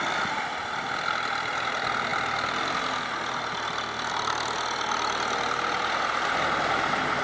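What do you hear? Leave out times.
Farm tractor engines running steadily while tilling a wet, muddy field.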